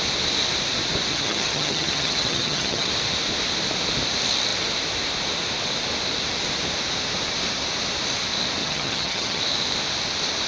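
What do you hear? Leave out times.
Steady, even rushing noise with no distinct events or voices.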